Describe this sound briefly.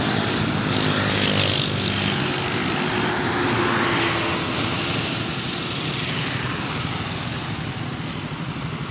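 Road traffic.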